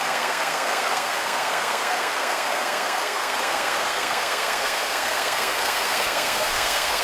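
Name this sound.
river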